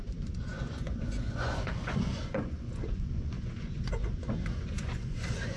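Steel chisel knocking and scraping against a rusted truck leaf-spring bushing as it is pried apart, with two sharper knocks about two and two and a half seconds in and a few lighter ticks after.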